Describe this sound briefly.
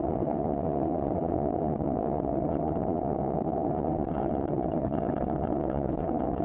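Steady road noise and wind rush on a bicycle-mounted camera riding beside a busy road, with motor traffic running alongside.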